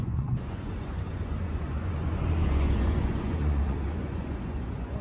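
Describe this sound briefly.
City street traffic noise, steady.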